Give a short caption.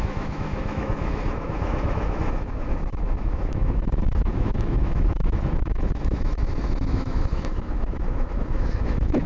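Motorcycle on the move: a loud, steady low rumble of wind and engine on the rider's microphone.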